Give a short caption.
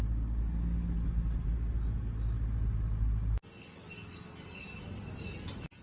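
Ford Endeavour's diesel engine heard from inside the cabin.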